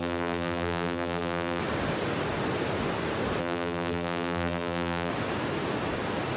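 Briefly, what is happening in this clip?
River water rushing steadily over rock ledges and rapids: an unbroken rush of white water.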